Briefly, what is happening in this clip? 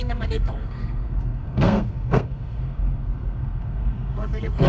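Car driving, heard from inside the cabin: a steady low rumble of engine and tyres on a wet road.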